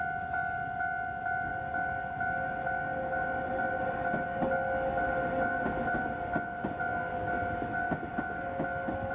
Warning sound, Level crossing, Train traveling through, Sony Hi-MD MZ-RH1, Rode NT4
高雄市 (Kaohsiung City), 中華民國, February 2012